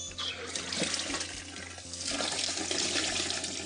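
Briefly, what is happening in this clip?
Rinse water pouring from the spout of a Thetford toilet cassette into a plastic chemical toilet disposal point.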